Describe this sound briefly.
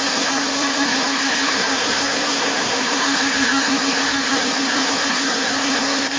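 Steady electric motor drone.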